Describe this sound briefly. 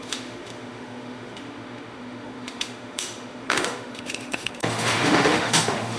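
Scattered clinks.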